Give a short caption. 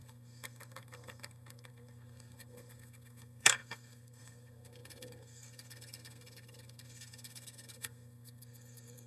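Hobby knife scratching and scraping at the surface of a small resin model part, roughening it so the glue on a metal photo-etch part will bond: runs of quick little scrapes.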